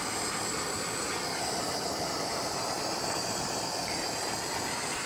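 Small handheld torch burning with a steady hiss, its flame played over wet acrylic pour paint to bring up cells in it.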